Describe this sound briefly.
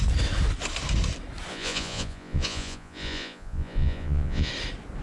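Wind buffeting the microphone in uneven gusts on an open loch shore, with clicks and short hissing rasps of fly line being stripped back through the rod rings.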